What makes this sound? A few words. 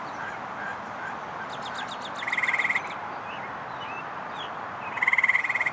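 frog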